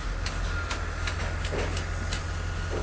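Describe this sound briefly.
A steady low machine hum with a few light clicks.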